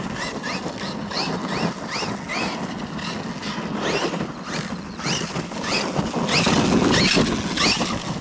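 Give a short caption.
Losi LMT RC monster truck's brushless electric motor whining in short rising bursts as the throttle is blipped, over tyres crunching and sliding on loose gravel.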